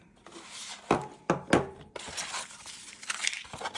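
Packaging and handling noise: a few sharp plastic knocks, then crinkling and rustling as the gimbal and its box tray are handled.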